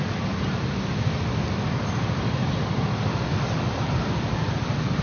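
Road traffic: motorcycles and a minibus running along the street, a steady low rumble. Right at the end a vehicle horn starts sounding in short repeated blasts.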